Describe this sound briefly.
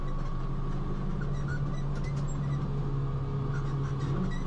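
Tractor engine running steadily under load while it drives a 6-foot International rotary cutter (bush hog) mowing grass and brush. It makes a constant low drone with a faint higher whine, and scattered ticks from material hitting the cutter.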